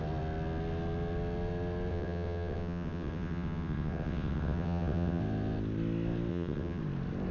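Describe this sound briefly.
Motorcycle engine running under way, its pitch climbing steadily as it gathers speed.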